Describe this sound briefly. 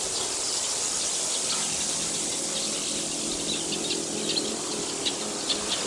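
Small birds chirping in short, scattered calls over a steady outdoor hiss.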